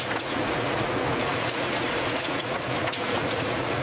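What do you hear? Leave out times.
A conveyor belt running with a pile of oyster shells on it, the shells rattling and clicking against each other over a steady machine hum.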